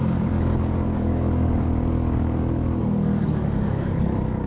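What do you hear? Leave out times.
Go-kart engine heard from the driver's seat, running hard the whole time, its pitch climbing and dropping as the kart speeds up and slows.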